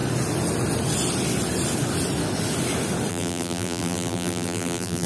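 Steady rush of spraying water washing dirt off toy cars, with a small knock near the end.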